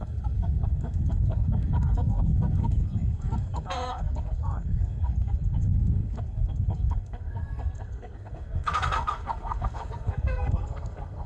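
Chickens clucking, with louder calls about four seconds in and a longer one about nine seconds in, over wind rumbling on the microphone.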